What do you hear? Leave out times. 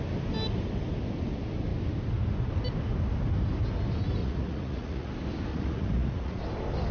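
White's MX7 metal detector giving short, scattered beeps as its coil is swept over wet sand.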